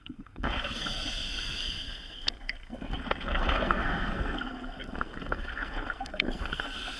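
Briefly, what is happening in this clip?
Scuba diver breathing through a regulator underwater.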